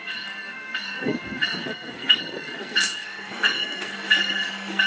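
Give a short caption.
Amtrak P42DC diesel locomotive sounding its air horn, a steady multi-note chord held through its approach and growing louder. As the passenger cars pass, the wheels clatter over rail joints in sharp, regular clicks.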